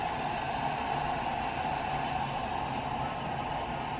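Steady rushing noise with a constant mid-pitched hum, which the occupant takes to be a toilet flushing in the hotel's plumbing.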